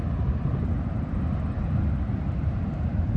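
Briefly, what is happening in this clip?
Steady low rumble of a wheelchair's wheels rolling along a boardwalk.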